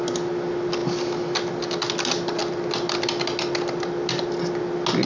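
Typing on a computer keyboard, a quick irregular run of key clicks entering a command, over a steady low hum.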